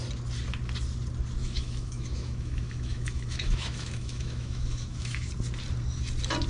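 Hand ratchet with a 7/16 socket clicking in short, irregular runs as a nut is turned. A steady low hum sits underneath.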